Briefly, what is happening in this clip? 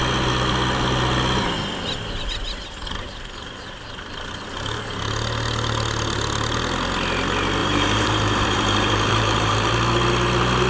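Tractor engine running under load while it drags a rotary tiller through flooded mud, with a wavering whine over the engine note.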